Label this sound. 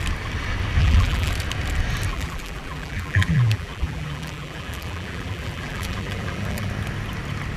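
car engine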